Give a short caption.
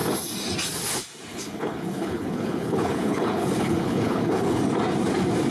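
600 HP Snow four-stroke gas pipeline compressor engine running, a steady loud mechanical clatter.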